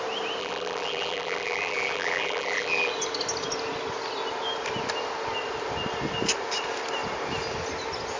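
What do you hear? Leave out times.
Several songbirds singing, with varied chirps and short whistled notes, over a steady faint drone.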